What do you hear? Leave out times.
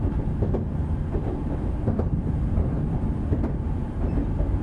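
Toyohashi Railway 1800-series electric train running along the line, heard from inside the passenger car: a steady rumble of wheels on rail with irregular clickety-clack over the rail joints and a faint steady tone.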